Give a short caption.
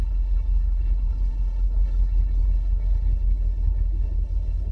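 A steady low rumble as a diesel freight train approaches.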